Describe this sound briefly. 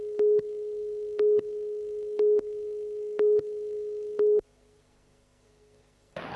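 Videotape countdown-leader tone.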